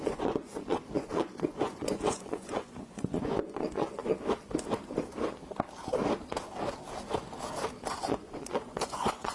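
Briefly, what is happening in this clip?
Biting and crunching mouthfuls of refrozen freezer frost: a rapid, continuous run of crunches.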